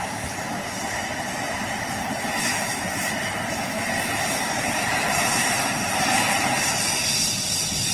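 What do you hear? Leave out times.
MD Explorer police helicopter's twin turbine engines running on the ground with the main rotor turning at idle: a steady turbine whine over a continuous rush.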